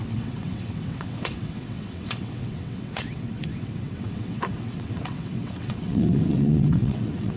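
Dry thorny branches being cut and broken: three loud sharp cracks about a second apart, then fainter snaps, and a brief low rushing noise near the end.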